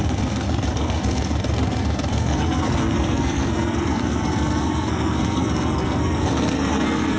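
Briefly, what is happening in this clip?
A Fox-body Mustang drag car's engine running loud and rough at the starting line.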